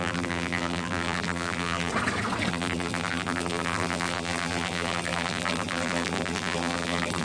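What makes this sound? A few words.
water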